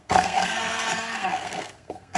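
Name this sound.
hand blender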